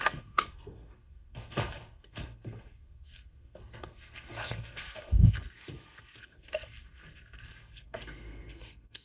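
Handling noise on a craft desk: a card panel rustling and sliding, with scattered small clicks and knocks and one dull thump about five and a half seconds in as equipment is set down.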